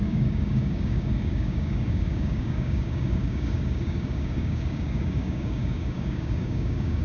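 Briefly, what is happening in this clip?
Steady low rumble inside the cabin of a Boeing 787-10 airliner taxiing, its engines at taxi power and its wheels rolling on the taxiway.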